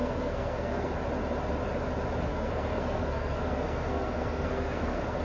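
Steady low rumble of a vehicle driving along, engine and road noise heard evenly with no changes.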